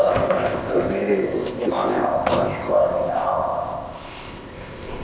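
Men's voices talking and calling out on a basketball court, with a couple of sharp knocks, about a half and two and a half seconds in.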